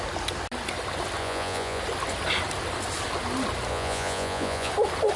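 Steady trickle of a small shallow stream. About five seconds in, a run of short, high calls that bend up and down in pitch starts over it.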